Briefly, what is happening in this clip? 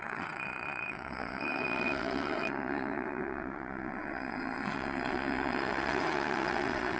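Manitou backhoe loader's diesel engine revving up and settling back again and again as it works the front bucket and shuttles back and forth. Its reversing alarm beeps in several short runs of evenly spaced high beeps while it backs up.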